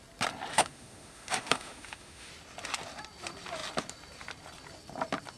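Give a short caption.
Handling sounds as a microwaveable plastic rice tray is lifted from a steaming pot with metal tongs, its film peeled back and the rice shaken out into a bowl: irregular clicks, knocks and plastic crinkling over a steady low hiss.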